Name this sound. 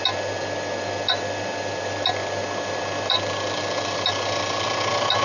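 clock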